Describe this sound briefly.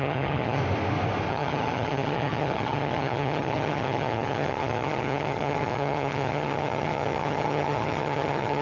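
An MTR Tsuen Wan line M-Train, a Metro-Cammell electric multiple unit, running steadily along the track: continuous wheel-on-rail and running noise with a low hum.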